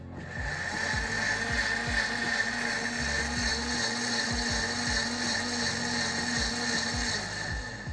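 KitchenAid Artisan K400 blender running its pre-programmed cycle on warm water and washing-up liquid in its glass jug, a self-clean. It starts up just after a short pause, runs steadily with a constant whine, and winds down near the end.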